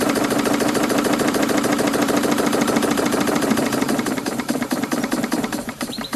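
Model triple-expansion marine engine running fast with a rapid, even beat of its strokes. About three and a half to four and a half seconds in it gets quieter and the beat slows as the engine is throttled down.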